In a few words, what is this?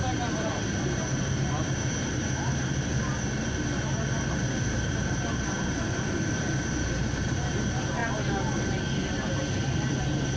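engine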